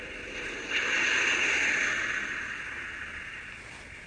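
A rushing whoosh of air from Space Shuttle Atlantis gliding unpowered at about 320 mph on final approach. It swells about a second in and slowly fades, and is heard through a phone's speaker.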